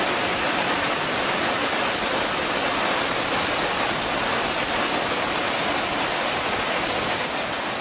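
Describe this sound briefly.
Large turbofan jet engine turning, a steady loud rushing hiss with a thin high-pitched whine held above it.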